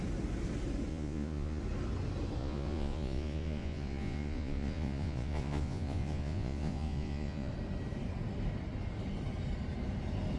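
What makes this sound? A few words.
freight train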